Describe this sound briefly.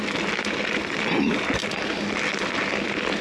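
Mountain bike rolling along a dirt trail.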